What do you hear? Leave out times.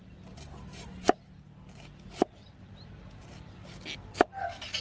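Kitchen knife slicing red onions on a wooden chopping board.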